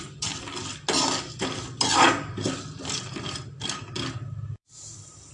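A spatula stirring peanuts and dals in hot oil in a kadai, giving a run of irregular scrapes and clinks against the pan. After a brief break near the end, a faint steady hiss.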